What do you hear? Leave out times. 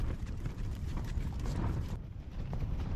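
Fabric of a Fjallraven Abisko Lite 2 tent flapping and slapping in strong wind, with wind rumbling against the microphone.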